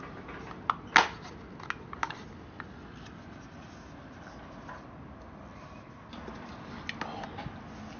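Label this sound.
traffic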